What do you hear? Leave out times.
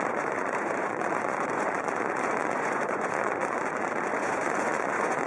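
Steady noise of a car driving along, a constant mix of road and engine sound with no distinct engine note.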